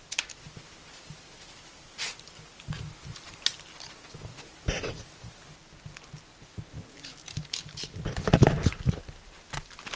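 Miniature dachshund's claws and paws pattering and scrabbling on the floor in scattered light taps, with a louder burst of bumps and rustling about eight seconds in.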